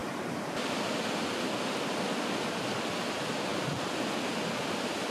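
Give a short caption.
Steady rain, an even hiss.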